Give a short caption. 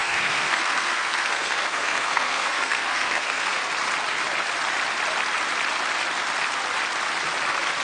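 A large theatre audience applauding steadily, with a few cheers and whistles rising above the clapping.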